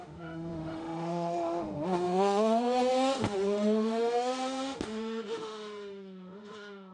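Race car taking a hairpin: the engine note dips through the bend, then climbs twice as it accelerates out through the gears, each upshift marked by a sharp crack, with a brief tyre squeal. It then falls away and fades as the car climbs off, and cuts off suddenly at the end.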